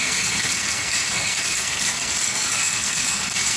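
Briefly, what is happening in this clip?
Wire shopping trolley rattling steadily as it is pushed over paving.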